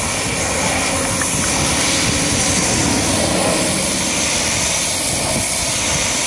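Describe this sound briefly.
High-pressure washer jet spraying water against a truck.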